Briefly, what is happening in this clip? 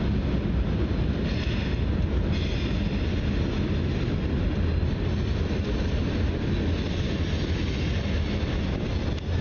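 Freight trains rolling past, with steady rumbling wheel-on-rail noise.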